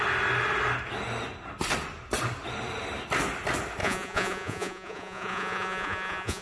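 Allio A5F-600 automatic canvas stretching and stapling machine running through its cycle. It starts suddenly with a steady air hiss and motor whine, then gives a run of about ten sharp pneumatic clacks, several in quick succession in the middle, as its air cylinders and staplers fire. The whine returns before a last clack near the end.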